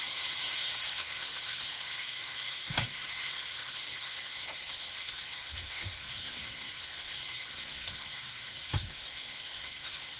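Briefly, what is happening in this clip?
Chicken pieces frying in hot olive oil and garlic in a stainless steel pot: a steady sizzle that slowly fades.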